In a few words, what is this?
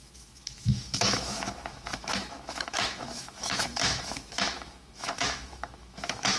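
trading cards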